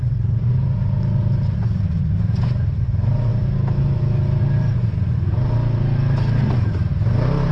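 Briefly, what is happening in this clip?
Side-by-side UTV engine running continuously while driving on a trail.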